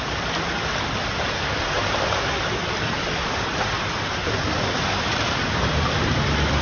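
Steady rush of wind and floodwater, with a low engine hum underneath that swells over the last two seconds.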